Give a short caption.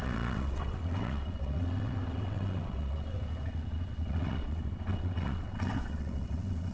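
ATV engine running steadily at low revs.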